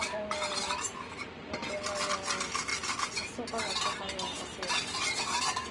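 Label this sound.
spoon stirring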